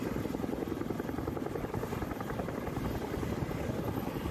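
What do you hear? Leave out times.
A UH-60 Black Hawk and a UH-1 Huey helicopter running on the ground with their rotors turning: loud, steady turbine and rotor noise.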